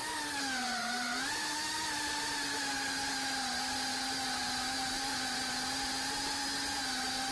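FPV quadcopter's electric motors whining at a steady throttle, the pitch dipping briefly and climbing back about one and a half seconds in, then holding nearly level.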